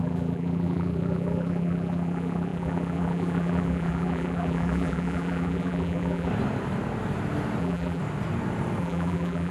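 Road traffic noise with a nearby engine running steadily. About nine and a half seconds in, a short rise in engine pitch is heard.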